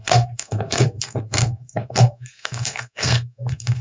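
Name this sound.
slime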